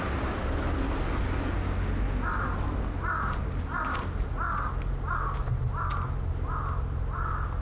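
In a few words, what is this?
crow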